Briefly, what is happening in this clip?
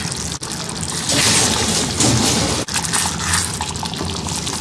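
Thick tamarind curry simmering on low heat in a clay pot, bubbling with small pops, and stirred with a wooden spatula so the gravy sloshes.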